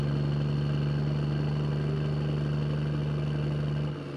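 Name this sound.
motorbike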